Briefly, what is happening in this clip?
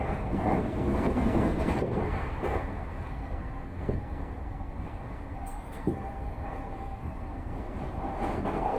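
Toei Mita Line 6500-series electric train heard from its rear cab while accelerating.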